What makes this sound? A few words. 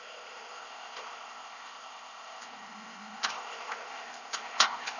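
tow truck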